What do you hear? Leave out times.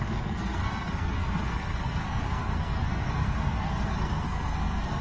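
Diesel engines of a tractor and a backhoe loader running steadily.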